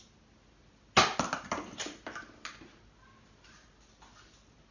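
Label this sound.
toy gun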